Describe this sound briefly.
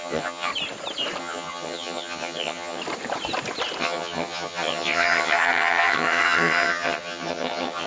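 Pigs eating at a trough with a constant chewing and slurping, with chickens clucking and chicks peeping among them.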